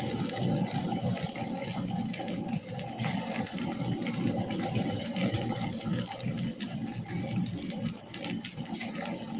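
Tilting table-top wet grinder running with dal batter: its stone rollers turn and churn the wet batter in the steel drum, a steady churning with scattered small clicks. The machine's running sound is very low.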